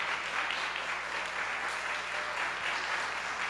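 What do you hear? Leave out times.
An audience applauding, a steady, even spell of many hands clapping.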